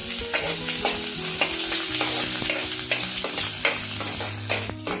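Sliced onions sizzling as they fry in hot oil in a steel kadai, with a metal ladle stirring them and repeatedly scraping and tapping against the pan.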